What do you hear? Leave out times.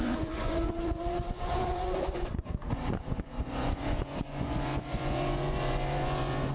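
Toyota Supra engine heard from inside a Mk3 Supra's cabin under acceleration, rising steadily in pitch.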